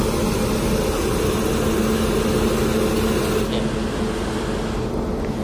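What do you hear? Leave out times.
Indian Railways electric locomotive and its passenger train approaching and running past a station platform, with a steady hum and rumble that grows louder as it nears.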